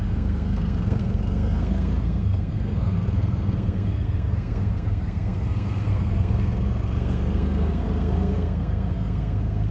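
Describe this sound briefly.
Auto-rickshaw's small engine running with a loud, steady rumble and rattling road noise, heard from inside the open cabin while it drives through traffic.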